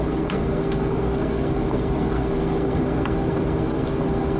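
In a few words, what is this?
cooking meat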